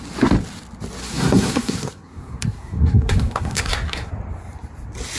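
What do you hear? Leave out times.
Cardboard box and molded pulp packaging inserts being handled and pulled apart. It makes irregular scraping and rustling with several sharp knocks.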